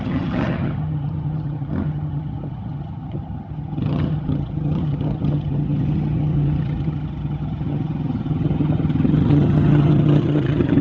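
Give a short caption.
Enduro and dual-sport motorcycles riding past one after another on a muddy track, engines running and revving.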